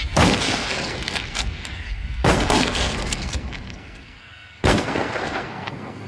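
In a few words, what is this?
rifle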